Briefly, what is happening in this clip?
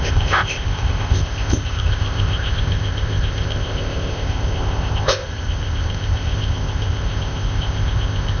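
Heavy diesel trucks with manifold-split (mani-wari) exhaust running and moving off, with a deep, loud low rumble throughout.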